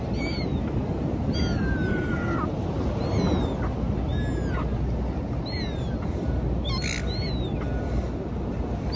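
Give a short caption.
Gulls calling again and again in short cries, several falling in pitch, over a steady rush of wind and surf.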